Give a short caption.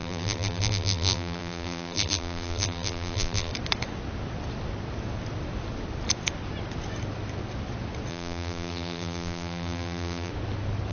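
Grey squirrel gnawing and cracking a nut shell held in its paws.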